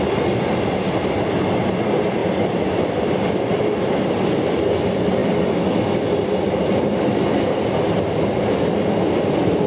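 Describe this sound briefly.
Empty container flat wagons of a long freight train rolling past, their wheels clattering steadily over the rails.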